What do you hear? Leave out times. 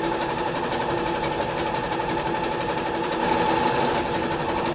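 Electric home sewing machine running at speed, its needle stitching through three layers of wool blanket.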